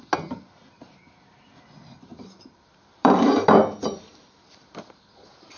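Stihl TS 420 engine's cylinder being worked off its crankcase and piston: a light metal click, then a louder metallic knock with a short ring about three seconds in, and a small tap after it.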